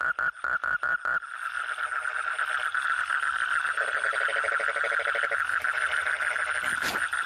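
Asian common toad calling with its vocal sac puffed out: a fast run of rapid pulses that, about a second in, runs together into a continuous dense trill with further frog calls layered over it. Two sharp knocks come near the end.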